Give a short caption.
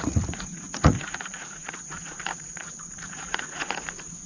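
Small fishing boat with the angler moving and handling tackle: scattered knocks and clicks on the hull, over a steady high-pitched drone.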